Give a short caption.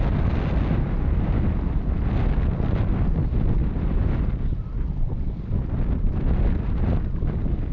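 Wind buffeting the microphone of a camera on a moving bicycle: a steady low rumbling noise with brief louder gusts throughout.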